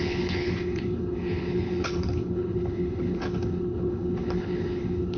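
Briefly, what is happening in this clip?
A hand screwdriver turning tiny Phillips screws into a plastic headlight projector bracket.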